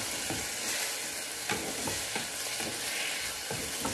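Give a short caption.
Cabbage, carrots and green beans sizzling in a frying pan as a splash of added water boils off, stirred with a wooden spatula that knocks and scrapes against the pan again and again.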